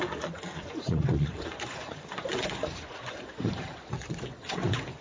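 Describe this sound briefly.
Irregular dull thumps and knocks against a small wooden fishing boat, with some rustling, as a freshly caught skipjack tuna is handled and unhooked at the gunwale.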